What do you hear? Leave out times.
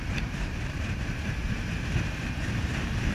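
Wind rushing and buffeting over the microphone of a Suzuki V-Strom 650 motorcycle under way, with its V-twin engine running underneath and a faint whine that slowly drifts in pitch.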